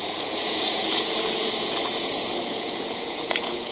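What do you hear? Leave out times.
Road traffic: engines of cars and a truck running in the lanes alongside, with steady road noise picked up by a camera on a moving bicycle.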